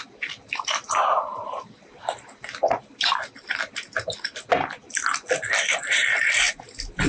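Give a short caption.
Close-miked chewing and wet mouth sounds of a person eating rice and fried fish: many small, irregular smacks and clicks.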